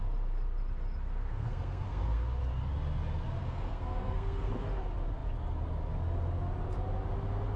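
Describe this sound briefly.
Loaded cement mixer truck driving on the highway, heard from inside the cab: a steady low diesel engine drone with road noise, and a fainter whine that rises slowly in pitch several times.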